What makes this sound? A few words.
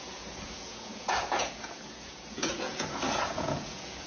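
spoon stirring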